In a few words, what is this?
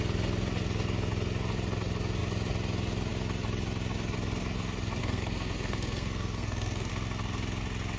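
snowblower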